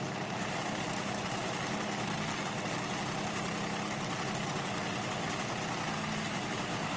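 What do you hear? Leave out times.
Supercharged drag-racing engine, topped by a roots blower and injector hat, idling loudly and steadily during a pit warm-up, with no revs.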